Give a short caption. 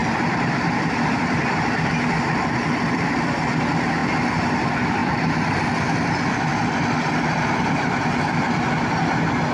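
Heavy diesel engine of a mobile crane running steadily during a bridge girder lift, a low even drone with no change in pitch.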